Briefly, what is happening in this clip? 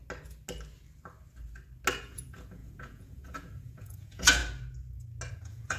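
Irregular clicks and small metallic taps of a hand screwdriver turning screws in a black metal wall bracket.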